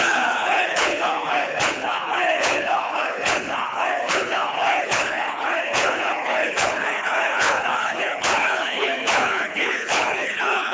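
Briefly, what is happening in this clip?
A crowd of bare-chested men doing matam.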